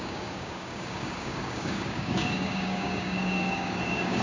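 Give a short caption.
Tram running along the street, heard from inside the car.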